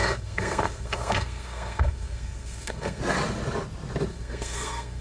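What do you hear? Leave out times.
A few light knocks and scrapes from moving about and handling things.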